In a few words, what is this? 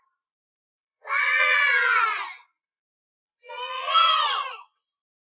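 singing voice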